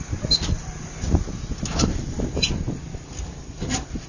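Truck engine idling with a steady low rumble, with a few light knocks and clinks scattered through it.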